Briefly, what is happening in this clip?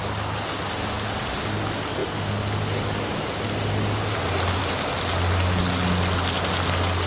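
Barramundi cubes and cherry tomatoes sizzling in a frying pan.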